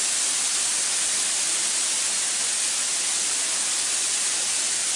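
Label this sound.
waterfall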